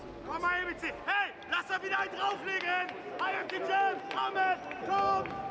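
A man shouting on a football pitch: a run of short, raised calls with brief pauses between them, urging his teammates on.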